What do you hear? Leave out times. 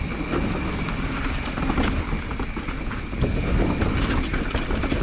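Devinci Troy mountain bike descending a rough downhill trail: tyres on dirt and rocks, with chain slap and a constant rattle of frame and parts, and many sharp knocks over roots and rocks.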